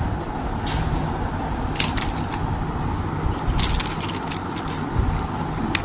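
Small plastic toy vehicles and building blocks being handled, giving a few light clicks and clatters as they are knocked and set down, over a steady low background hum.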